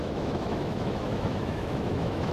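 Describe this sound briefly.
Wind buffeting the microphone over the steady running of a harbour ferry's engine and the wash of water along its hull.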